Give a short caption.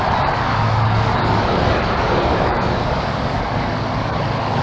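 Road traffic.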